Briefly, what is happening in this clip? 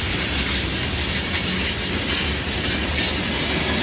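Freight train of covered hoppers and tank cars rolling past on a curve: a steady rumble of steel wheels on the rails, with wheel squeal from the curve coming and going.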